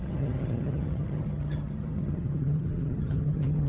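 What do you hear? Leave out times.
Off-road truck engine running as the vehicle drives over rough ground.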